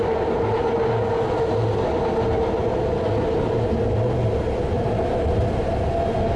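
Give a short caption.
BART train running at speed, heard from inside the car: a steady whine over a low rumble.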